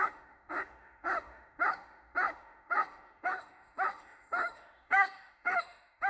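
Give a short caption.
German shepherd-type dog barking steadily at a helper holding still, the hold-and-bark of protection work.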